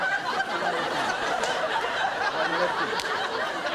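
A man moaning and groaning in pain, with drawn-out wordless vocal sounds like someone sick with fever.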